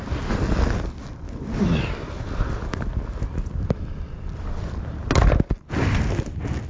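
Muffled rubbing and knocking of a covered camera being handled, over a steady low rumble, with one loud thump about five seconds in.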